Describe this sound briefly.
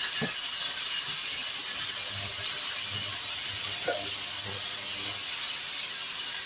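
Bacon frying in a pan, a steady sizzle.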